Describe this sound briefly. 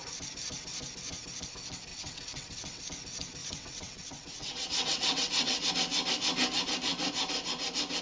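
Hand filing and sanding of a steel pocket-knife blade and tool, rapid back-and-forth scraping strokes.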